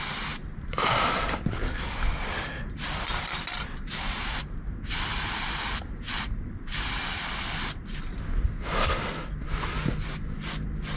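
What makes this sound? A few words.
spray can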